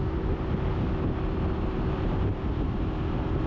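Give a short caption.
BMW C400GT scooter's single-cylinder engine running at a steady cruise, a steady hum, mixed with wind noise on the microphone and tyre noise on a wet road.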